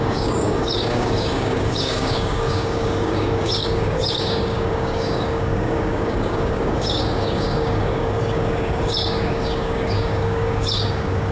Soundscapes > Urban
AMBSubn-Spring Madisonville Neighborhood Midday yard work and traffic QCF Cincinnati ZoomH4n
Afternoon Ambiance in neighborhood with nearby yardwork
ambience, field-recording, neighborhood, spring, springtime, yardwork